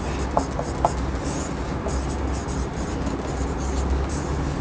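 Marker pen writing on a whiteboard: a string of faint, short scratchy strokes, with a few light ticks in the first second.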